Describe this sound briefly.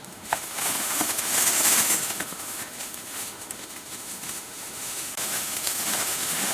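A large dried fan-palm leaf dragged by its stem over dry leaf litter, rustling and crackling in two long surges.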